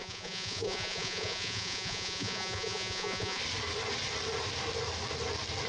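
Ginger-garlic paste sizzling in hot oil in a pot as it is stirred with a spatula. The sizzle builds up about half a second in and then holds steady, with a single light knock near the start.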